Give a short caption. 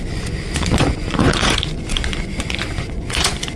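Clear plastic bag being crinkled and rustled by hand as it is worked open.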